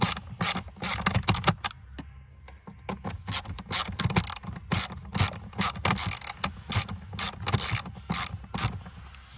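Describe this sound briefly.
Hand ratchet with a socket extension clicking in rapid runs as it undoes the screws holding the under-dash trim.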